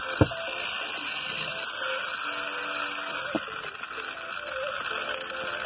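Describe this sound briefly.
Battery-powered toy train engine running along plastic track, a steady whirr of its small motor and gears, with three sharp clicks.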